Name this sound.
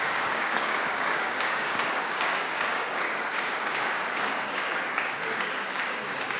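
applause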